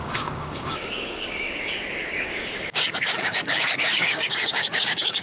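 A large flock of ducks quacking, many overlapping calls in a dense, loud clamour. It starts abruptly about two and a half seconds in, after a quieter stretch of scattered bird calls.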